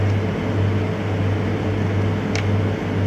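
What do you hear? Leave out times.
Steady machine hum.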